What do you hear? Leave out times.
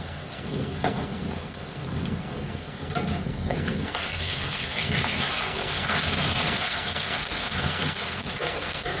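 Sliced onions and ginger-garlic paste sizzling in hot oil in a steel karahi, stirred and scraped with a metal spatula.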